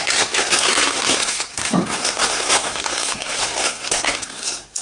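Thin plastic bag crinkling and rustling as it is handled open and small wooden wolf tokens are taken out. The crackling dies down near the end.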